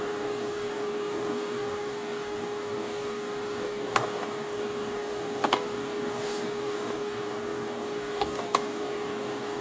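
A handful of scattered single clicks from a laptop's pointing-device buttons, the last few close together, as a right-click menu is opened, over a steady electrical hum.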